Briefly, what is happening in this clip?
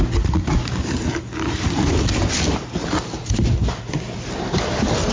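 Cardboard boxes scraping, rubbing and knocking against each other as an inner box is worked out of a tight outer shipping box, with heavy handling noise on the microphone. The noise comes in irregular rough bursts with a few sharp knocks.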